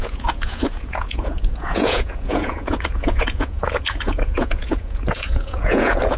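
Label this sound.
eating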